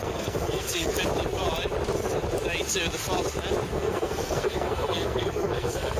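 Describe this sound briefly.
Strong wind buffeting the microphone on a sailing yacht in rough, wet weather, with sea and waves rushing around the boat.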